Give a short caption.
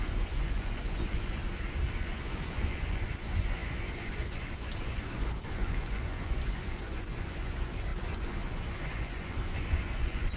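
Small bird chirping from a tablet's speaker.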